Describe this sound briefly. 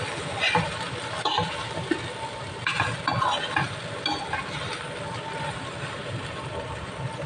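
Chopped okra frying in a stainless-steel pan over a steady sizzle.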